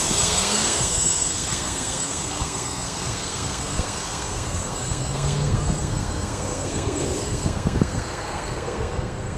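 Electric motor and propeller of a small foam RC 3D aerobatic plane (a Yak 54) running in flight, a steady high whine whose pitch wavers with the throttle, over wind noise on the microphone. It is loudest at the start as the plane passes close, then settles. The owner thinks the motor is getting a little burnt out.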